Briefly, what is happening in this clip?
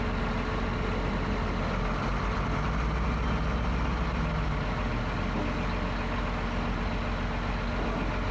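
Scania R420 truck's diesel engine running to power the loader crane's hydraulics, its speed rising and falling as the crane unfolds.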